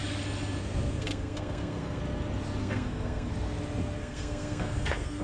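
A vehicle engine idling with a steady drone, and a loud metal clank near the end as a piece of scrap steel lands on the pile.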